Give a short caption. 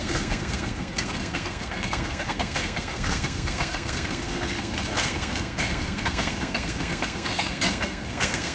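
CSX freight train's cars rolling steadily past through a grade crossing, with a continuous low rumble and wheels clacking over the rail joints.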